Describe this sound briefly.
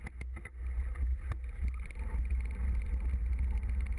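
Heavy wind rumble on a mountain biker's action-camera microphone while riding a dirt trail, mixed with tyre noise and rattles from the bike over bumps.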